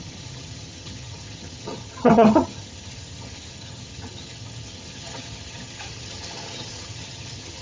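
Thin-sliced pork belly sizzling steadily on a grill tray, with faint clicks of metal tongs moving the strips. A brief loud burst of voice, like a laugh, cuts in about two seconds in.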